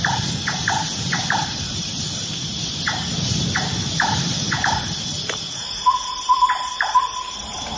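Tropical night ambience: insects trilling steadily at a high pitch. In the first half, short falling chirps come about every half second over a low rumble. In the second half, a run of brief beeping notes sounds, all at one pitch.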